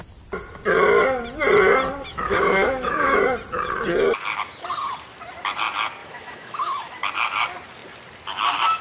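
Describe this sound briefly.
A sequence of different animal calls.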